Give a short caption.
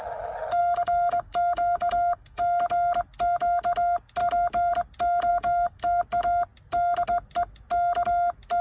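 Morse code (CW) tones from a Xiegu X6100 transceiver.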